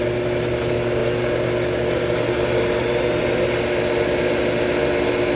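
Shopsmith 10ER headstock belt-driven by a Leeson 3/4 HP DC motor, running steadily at about 2000 rpm on freshly trued pulleys: an even whir with one constant tone.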